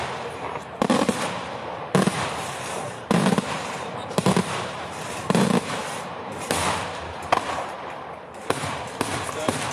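Daytime fireworks by Pirotecnica Pannella: aerial shells bursting in a steady series of heavy bangs, about one a second, with lighter cracks in between.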